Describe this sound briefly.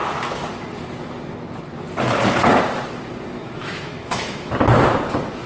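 Kitchen handling noises: a few separate knocks and clunks of things being moved or shut.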